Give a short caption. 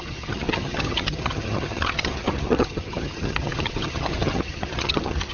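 Mountain bike descending a dirt trail, heard from a camera on the bike: wind buffeting the microphone, tyres rolling over dirt, and the bike rattling and clicking over the bumps.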